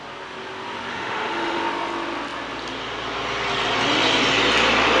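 A motor vehicle's engine running and growing steadily louder as it approaches.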